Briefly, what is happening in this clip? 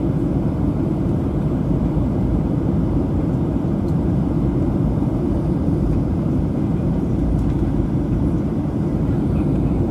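Steady cabin noise of a Boeing 737-700 climbing through cloud, its CFM56-7B engines and the airflow heard from a window seat over the wing, the sound mostly low-pitched.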